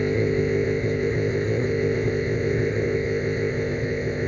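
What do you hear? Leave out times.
An engine running at one steady speed: a loud, constant drone that never changes in pitch.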